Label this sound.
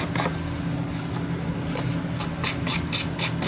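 ink pad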